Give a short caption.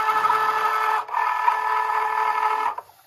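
Cricut Joy cutting machine's motors whirring as it draws the cutting mat loaded with vinyl in. The whir comes in two runs.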